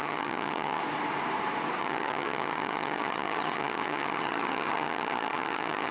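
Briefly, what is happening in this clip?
WAG-7 electric locomotive running as it creeps slowly along the platform: a steady whooshing noise with a faint whine.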